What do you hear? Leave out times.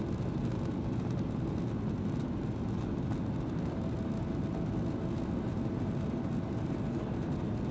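Steady low roar inside the cabin of a Boeing 737-800 climbing after takeoff: its CFM56 turbofan engines at climb power and the rush of air over the fuselage, heard from a seat beside the wing.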